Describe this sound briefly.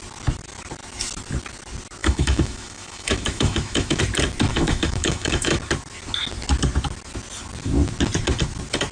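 Computer keyboard being typed on in several short bursts of rapid keystrokes, as a network address is entered.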